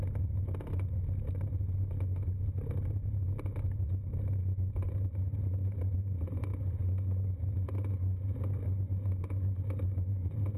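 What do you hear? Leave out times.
Steady low rumble of a moving bicycle picked up by a seat-post-mounted GoPro Hero 2: wind on the camera housing and road vibration through the mount.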